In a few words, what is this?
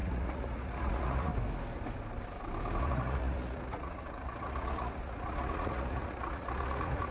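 truck engine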